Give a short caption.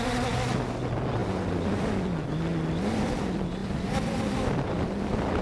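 3DR Solo quadcopter's electric motors and propellers whirring close to the onboard camera, the pitch rising and falling as the throttle changes.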